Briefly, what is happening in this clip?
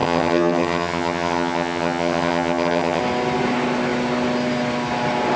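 Steady whir and hum of running workshop machinery, with several steady tones over an even hiss.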